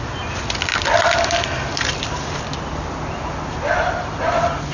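A few sharp clicks and taps about a second in as a replacement rear quarter-panel window glass is pressed by hand into its frame, then three short calls near the end.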